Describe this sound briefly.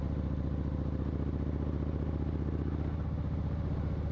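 V-twin motorcycle engine running at road speed under wind and road noise.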